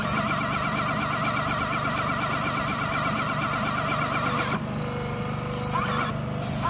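Battery-powered Graco ES500 airless paint sprayer spraying paint: a steady pump-motor whine with spray hiss over a low hum. Both cut out twice, about five and six seconds in, and the motor winds back up each time.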